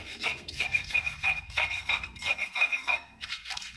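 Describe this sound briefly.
Stone pestle grinding and crushing dried red chilies, garlic and spices in a stone mortar (cobek and ulekan): quick, repeated scraping and grinding strokes of stone on stone.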